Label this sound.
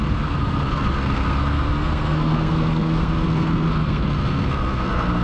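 aircraft engine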